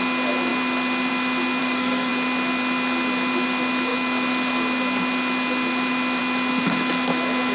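Steady electrical hum: a low drone with several thin, steady higher tones over faint hiss. A few faint clicks about six and a half seconds in.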